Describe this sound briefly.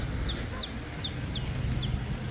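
Feral chicks peeping.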